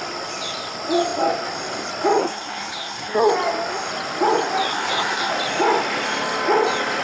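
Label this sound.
animal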